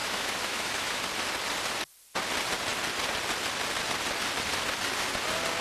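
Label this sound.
radio static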